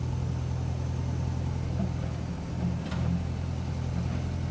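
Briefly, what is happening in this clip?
Diesel engine of a JCB backhoe loader running steadily while it digs a trench.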